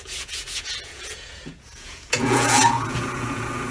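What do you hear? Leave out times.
Shoe-repair sole-stitching machine. Small handling clicks come first.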